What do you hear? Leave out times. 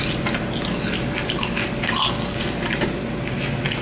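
A person chewing a mouthful of barbecue potato chip topped with a red sour gummy candy: soft, scattered crunches, the sharpest right as the bite is taken.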